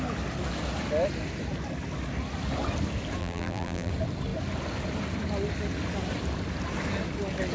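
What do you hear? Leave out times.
Wind rumbling on the microphone over small waves lapping at a lake shore.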